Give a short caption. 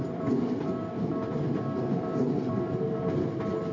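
Electric commuter train running past on the Keikyu main line, its wheels clattering over the rail joints with a dense, steady rumble. Over it, the level crossing's warning bell rings steadily with a high ringing tone, the crossing held shut for the passing train.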